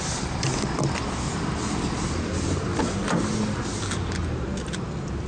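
A car door is unlatched and opened: a few sharp clicks from the handle and latch, over steady street traffic noise.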